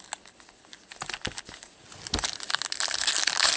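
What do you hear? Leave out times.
Hockey card pack wrappers being handled and opened. A few light clicks and rustles come first.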